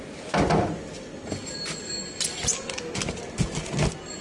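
Handling noise: a thump about half a second in, then scattered light knocks and clicks as spools of kite string are moved about.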